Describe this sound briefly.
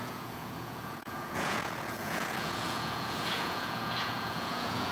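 Truck engine running steadily while its hydraulic tipper raises a container of cardboard.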